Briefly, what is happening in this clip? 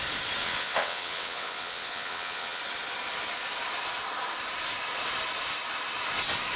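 Handheld plasma cutter cutting through sheet metal.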